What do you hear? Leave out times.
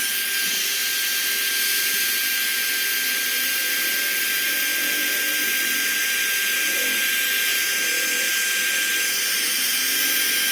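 Handheld electric air pump running steadily, blowing air into an inflatable chair through its valve.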